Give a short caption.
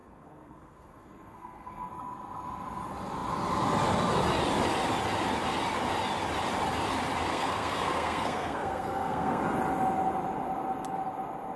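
Train passing at speed.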